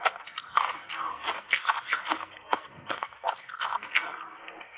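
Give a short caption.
Someone chewing a mouthful of crunchy shaved ice coated in matcha powder and milk cream.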